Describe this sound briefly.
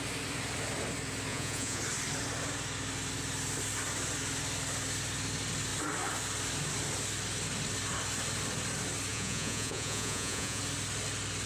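Carpet-cleaning extraction wand sucking air and water out of the carpet as it is stroked back and forth. A steady loud hiss sits over the constant hum of the extraction machine's motor.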